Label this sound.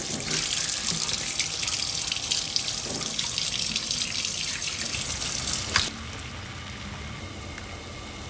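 water tap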